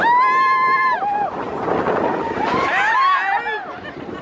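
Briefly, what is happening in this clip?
Riders on the Big Thunder Mountain Railroad coaster screaming and whooping while the train runs.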